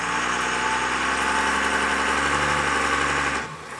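Cummins diesel engine of a 1996 Dodge Ram 2500, run hard in four-wheel low while straining against a chain on a tree being pulled out. The revs climb slowly, then drop off suddenly near the end as the throttle is let off.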